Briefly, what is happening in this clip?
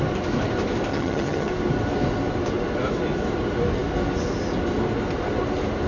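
Inside a moving electric commuter train: steady rumble of the wheels on the track with scattered short clicks.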